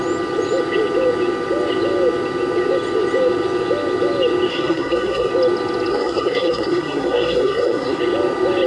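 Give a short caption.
Doves cooing over and over in an overlapping chorus of low, rounded calls.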